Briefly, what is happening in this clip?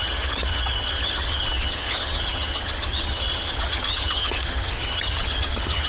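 Rural outdoor ambience: small birds chirping and a steady high insect drone over a low rumble on the microphone, with a few soft knocks.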